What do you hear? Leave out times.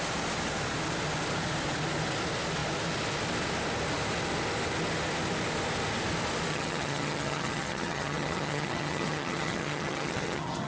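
Vacuum system of a Vactor GRV-2 glycol recovery truck running.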